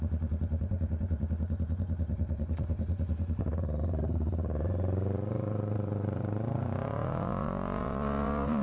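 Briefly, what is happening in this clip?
Kawasaki Vulcan S 650 parallel-twin motorcycle engine and exhaust.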